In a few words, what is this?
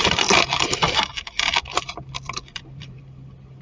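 rustling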